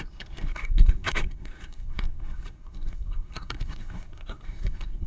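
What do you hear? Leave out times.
Clay roof tiles, a metal roof hook and flashing being handled by hand: scattered clinks, knocks and rubbing scrapes.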